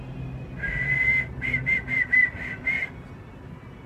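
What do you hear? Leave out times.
A man whistling into a telephone handset as a sound-healing treatment.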